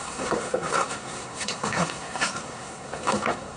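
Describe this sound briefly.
Hands working with a pencil, a ruler and covering tissue on a building board.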